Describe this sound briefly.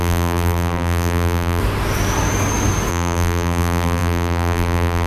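Steady road traffic noise with a low rumble.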